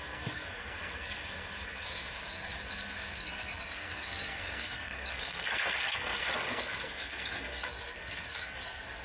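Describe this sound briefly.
Doosan DX140W wheeled excavator running steadily as it digs and loads a dump truck.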